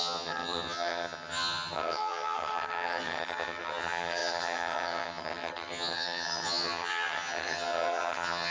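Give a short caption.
Basketball game in a gym: a ball bouncing on the hardwood floor with players and spectators calling out, echoing around the hall.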